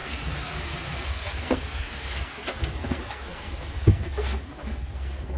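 Carpet extraction machine running: a steady hiss over a low hum, with a few short knocks, the loudest about three and a half seconds in.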